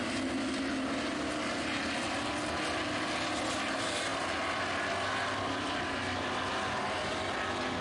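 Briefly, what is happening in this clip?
Engines of dirt-track race trucks circling the track, blending into one steady drone that rises and falls slowly in pitch.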